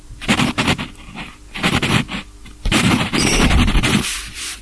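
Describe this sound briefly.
Wooden pencil writing on a sheet of lined paper: scratchy strokes of the lead across the paper in short spurts, with brief pauses between words.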